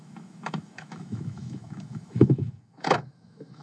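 Scattered light clicks and knocks of handling in a fishing kayak while a landed bass is unhooked, with a heavier knock about two and a half seconds in and a sharper one just after three seconds.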